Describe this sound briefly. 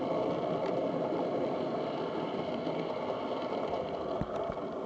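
HO-scale model diesel train running past close by on the layout track.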